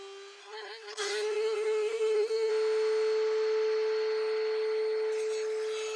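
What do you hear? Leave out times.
Table-mounted electric router starting up with a rising whine and running at steady high speed.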